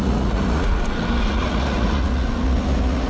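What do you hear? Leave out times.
Nissan Skyline R34 GT-T's turbocharged straight-six heard from inside the cabin under hard track driving. The engine note climbs in pitch several times, each climb ending in a sudden drop as at a gear change, over heavy road and wind rumble.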